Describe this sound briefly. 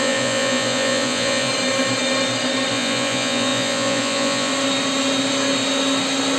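Electric meat grinder running steadily under load, its motor humming at a constant pitch as it forces kibbeh dough through the grinding plate.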